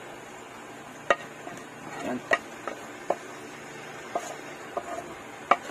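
A serving utensil clicking and tapping against a ceramic plate about seven times at uneven intervals, over a faint steady hiss.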